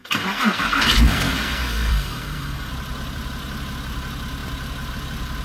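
Porsche Cayman S's 3.4-litre M97 flat-six starting, heard from inside the cabin. A brief crank, then the engine catches about half a second in with a short rev flare and settles into a steady idle.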